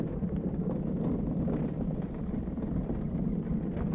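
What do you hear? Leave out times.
Gravity luge cart rolling fast down an asphalt track: a steady low rumble of its wheels on the tarmac, mixed with wind buffeting the microphone, and a few sharp knocks along the way.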